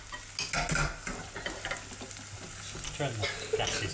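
Vegetables sizzling in stainless steel saucepans on a gas hob, with stirring and a few sharp metal clinks of pan and utensil in the first second.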